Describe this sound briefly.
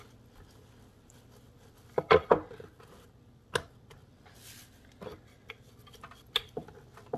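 Wooden rolling pin knocking and clattering on a wooden cutting board as seitan dough is rolled out and flipped.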